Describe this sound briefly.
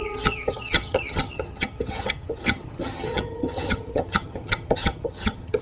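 Metal palette knife scraping across a birch wood panel in quick, repeated short strokes, spreading a thick layer of matte gel medium.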